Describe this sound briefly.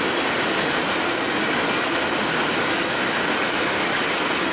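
Empty coal hopper cars rolling past: a steady rumble and clatter of steel wheels over the rail.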